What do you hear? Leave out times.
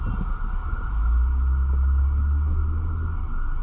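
Ambulance siren wailing in a fast, steady warble over city traffic noise.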